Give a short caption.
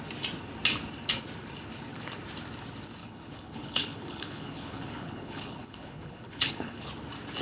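Close-miked eating sounds of a man eating chicken biryani by hand: wet lip smacks and chewing clicks scattered throughout.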